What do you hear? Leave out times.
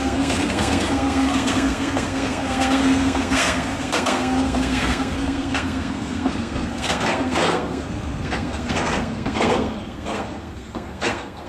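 Freight train wagons rolling past. Their wheels squeal with high tones through the first part.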